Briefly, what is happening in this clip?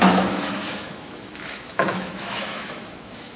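Gas oven door and metal cake pans clunking.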